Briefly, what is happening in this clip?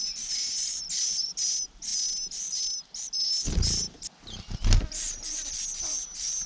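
White-eye nestlings, about eight days old, begging with a dense, rapid run of high-pitched chirps.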